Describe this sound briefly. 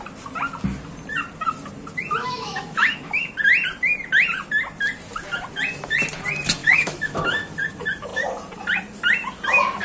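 Young Shih Tzu puppies whimpering and squeaking: many short, high-pitched calls, repeated almost without a break.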